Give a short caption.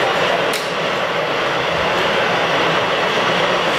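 Steady hiss of steam escaping from a gauge 1 live-steam model locomotive's chimney.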